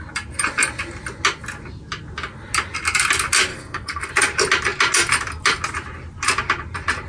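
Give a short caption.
Hand socket ratchet clicking in irregular runs of quick clicks as the rear shock absorber's top mounting bolt is done up.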